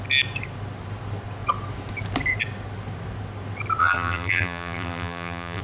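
Broken-up audio from a Skype video call. The remote speaker's voice gets through only as a few short, chirpy fragments over a low steady hum: the sound link is failing.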